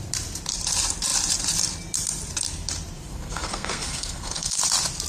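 Roasted papads being broken up by hand into a stainless steel bowl: irregular crisp cracking and crackling of the brittle wafers, with a louder flurry a little before the end.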